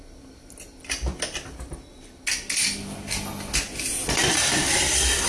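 A pressure cooker being opened once its steam has died down: a few light metal clinks and knocks of the lid against the pot, then denser metal rattling and scraping in the last second and a half.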